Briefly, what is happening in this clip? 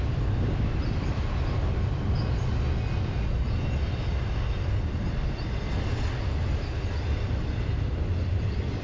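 A heavy freight train passing close by.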